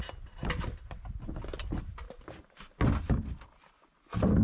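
Heavy wooden rafter knocking and scraping as it is handled onto the frame, then landing with two heavy thuds about a second and a half apart.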